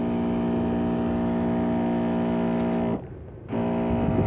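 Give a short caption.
Newly fitted DC pump motor of an electric knapsack sprayer running under load with a steady, even hum while it drives a fairly strong spray, the sign that the replacement pump works properly.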